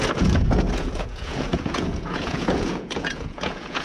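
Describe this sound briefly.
Rummaging through a bin of discarded household items.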